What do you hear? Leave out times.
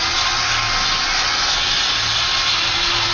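Small battery-powered DC gear motor spinning a plastic robot wheel, giving a steady, faint whirring hiss with a thin whine in it.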